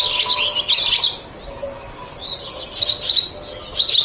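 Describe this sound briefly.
Small birds chirping and chattering rapidly in two long bouts.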